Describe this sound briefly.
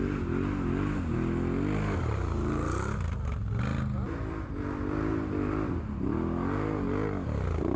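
An ATV engine revs hard under load as the quad climbs a steep slope.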